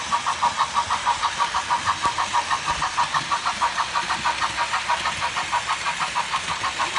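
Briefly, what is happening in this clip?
Märklin H0 Union Pacific Mikado 2-8-2 model steam locomotive's sound decoder playing steam chuffs through its small speaker.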